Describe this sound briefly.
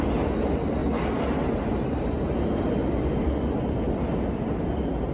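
New York City subway train running through the station.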